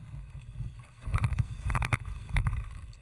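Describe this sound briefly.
Water rushing and splashing along a Jackson Coosa kayak's hull as it runs moving water, with a few louder splashes and a low rumble of wind on the microphone.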